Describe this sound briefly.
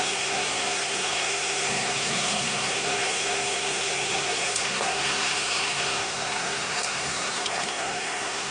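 A steady machine-like hum made of several steady tones. Over it, a few sharp clicks sound as small metal connector pins and wires are handled on a stone worktop.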